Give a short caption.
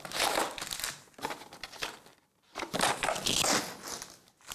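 Foil-wrapped trading card packs and their cardboard box being handled.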